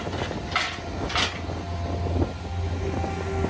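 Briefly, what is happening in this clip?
Garbage truck's diesel engine and hydraulics running at a steady drone while tree branches and wood crack and snap as they are crushed in the rear-loader hopper.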